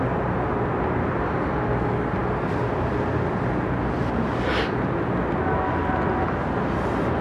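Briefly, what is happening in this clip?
Flames burning over a plastic toy tractor: a steady rushing noise with scattered sharp crackles and pops.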